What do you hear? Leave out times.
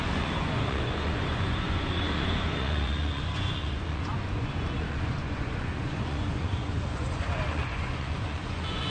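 Busy city street traffic.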